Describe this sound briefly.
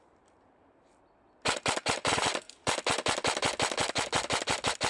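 Airsoft guns firing: scattered single shots.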